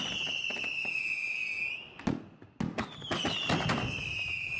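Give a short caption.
Fireworks going off at close range.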